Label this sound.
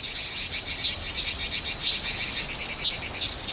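songbird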